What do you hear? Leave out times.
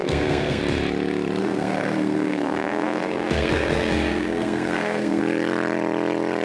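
1000cc KTM motorcycle engine in an all-wheel-drive off-road go-kart, revved hard up and down again and again as the kart spins donuts on loose dirt.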